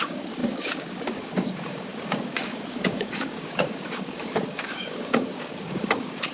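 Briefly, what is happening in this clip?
Steel plastering trowel scraping and clinking in a metal mortar pan and slapping sand-cement mortar onto a brick wall.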